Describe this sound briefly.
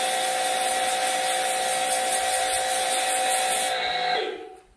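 Travino portable pressure washer running and spraying water: a steady motor whine over the hiss of the jet.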